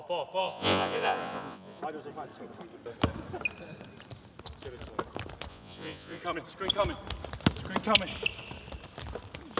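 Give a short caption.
A basketball bouncing on a wooden court in a large indoor arena, with sharp thuds scattered through the play, mixed with shouts and chatter from players and spectators.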